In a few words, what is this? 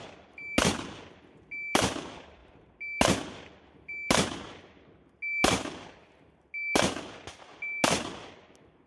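gunfire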